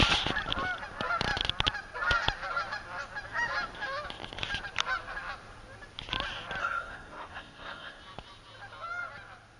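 A flock of geese flying overhead, many overlapping honks that fade away over the last few seconds.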